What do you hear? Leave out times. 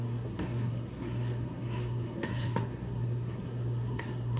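Metal spatulas scraping and tapping on the steel plate of a rolled-ice-cream cold pan.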